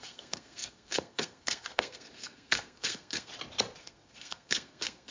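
Tarot deck being shuffled by hand: a faint, quick run of soft card snaps, about three or four a second.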